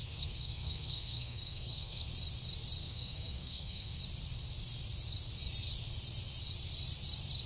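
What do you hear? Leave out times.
Night chorus of crickets: a dense, steady, high-pitched trilling that pulses, over a steady low rumble.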